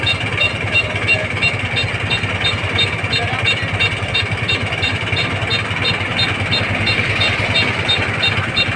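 Kubota corn combine harvester running steadily, a diesel engine drone with a regular high tick about four times a second.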